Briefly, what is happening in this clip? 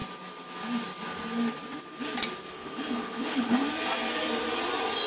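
Knife blade drawn through leather along a metal ruler: repeated scraping cuts.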